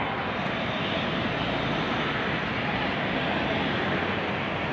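Steady roar of road traffic as vehicles drive past.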